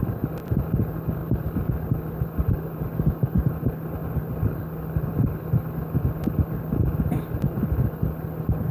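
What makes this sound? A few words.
thumps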